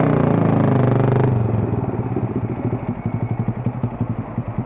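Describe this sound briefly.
Motorcycle engine running while riding, its pitch rising and falling with the throttle, with several louder rushes of noise along the way.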